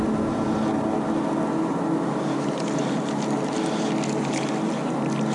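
A boat motor running steadily, a constant hum made of several held tones.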